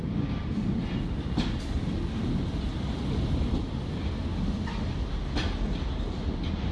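Class 143 Pacer diesel railbus running past close by: a steady low rumble of engine and wheels, broken by a few sharp clicks as the wheels cross rail joints.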